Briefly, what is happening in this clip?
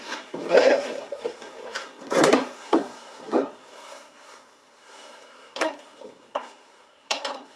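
Bolts being taken out of a mower seat's steel mount: clinks and knocks of a wrench on metal, broken by short runs of a Craftsman cordless impact driver.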